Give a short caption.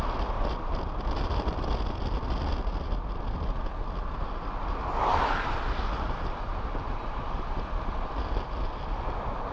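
Suzuki Jimny driving.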